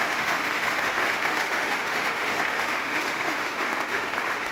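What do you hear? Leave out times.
A hall audience applauding.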